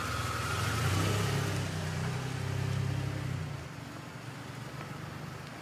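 A car engine running at low revs with a low rumble that grows louder about a second in, then fades out about four seconds in as the car drives off.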